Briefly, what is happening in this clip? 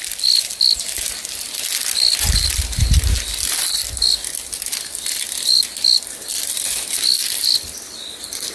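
Soil and dry leaf litter crackling and rustling as they are scraped and handled.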